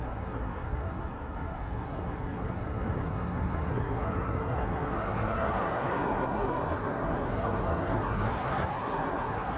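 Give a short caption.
Freight train's container cars rolling past on the rails.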